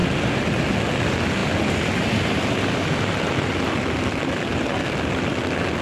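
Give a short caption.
Heavy rain falling steadily on a wet street and pavement: a dense, even hiss that holds at the same level throughout.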